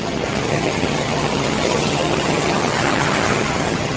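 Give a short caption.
Small surf waves breaking and washing up a sandy beach.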